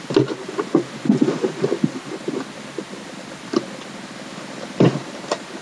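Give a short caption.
Hands working at a well-packed box and its packing: scattered knocks, clicks and rustling.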